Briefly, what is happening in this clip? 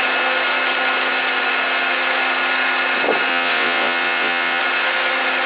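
Aerosol can of Krylon Fusion satin black spray paint hissing steadily as it sprays.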